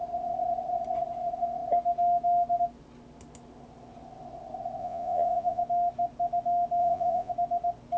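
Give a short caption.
A Morse code (CW) station received on the 20 metre amateur band: a single steady beep tone keyed on and off in dots and dashes.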